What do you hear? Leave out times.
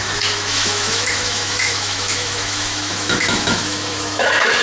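Onion sizzling in a frying pan over a steady low hum, with a few short, louder noises.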